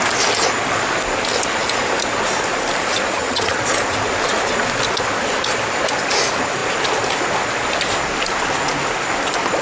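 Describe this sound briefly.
Steady rushing of flowing river water, with scattered light clicks and crackles over it.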